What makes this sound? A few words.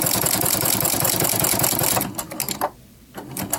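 sewing machine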